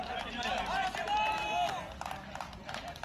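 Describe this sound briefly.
Men's voices shouting and calling out.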